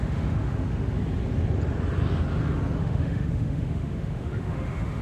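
Steady low rumble, with a faint short high chirp near the end.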